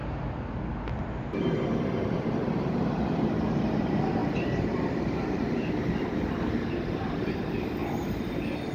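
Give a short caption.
A passenger train of blue locomotive-hauled coaches rolls along the platform, with steady squealing tones from the wheels over the running rumble.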